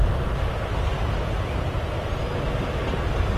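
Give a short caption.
ST44 (Soviet M62-type) diesel-electric freight locomotive, its two-stroke V12 diesel making a steady low rumble as it draws slowly nearer with a train of wagons.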